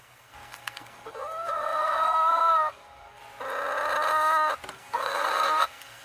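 A hen gives three long, loud, drawn-out calls, the first rising at its start. These are an angry protest at another hen trying to take her nest spot.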